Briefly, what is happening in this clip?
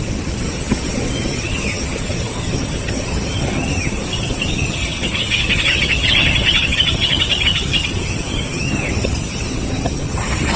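A steady, high-pitched insect chorus.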